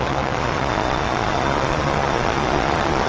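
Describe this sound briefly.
Distant diesel-hauled passenger train of EMD F-unit locomotives moving slowly, heard as a steady low engine rumble under a haze of outdoor noise.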